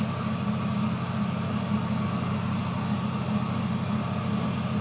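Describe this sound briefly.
Steady low machine hum, like a fan or motor running, unchanging throughout.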